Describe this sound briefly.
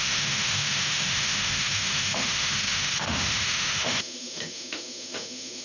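Julienned carrots and green beans sizzling in oil in a ceramic-coated frying pan while a wooden spatula stirs them, knocking and scraping against the pan in frequent short strokes. The vegetables are being sautéed briefly, only half-cooked so they stay crunchy.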